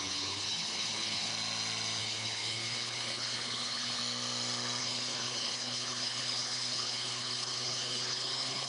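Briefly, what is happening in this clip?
Portable firefighting pump's engine running at high revs, driving water out through the hoses.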